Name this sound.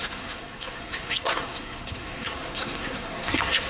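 footsteps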